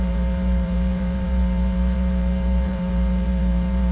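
Steady electrical mains hum, a low buzz with fixed overtones and nothing else in it: the live crowd sound has dropped out of the audio feed.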